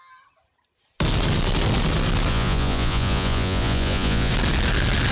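Splash-pad tipping-bucket fountain dumping its water: a sudden loud rush of gushing water about a second in, with a heavy low rumble, running on steadily.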